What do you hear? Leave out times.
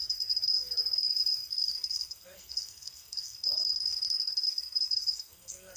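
A shrill insect chorus.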